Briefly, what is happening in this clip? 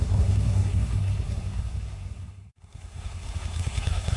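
Moto Guzzi V7 Stone's transverse V-twin engine. First the bike pulls away and fades.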